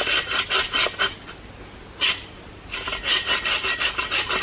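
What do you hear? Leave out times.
A hand saw cutting through a dead branch with fast back-and-forth strokes.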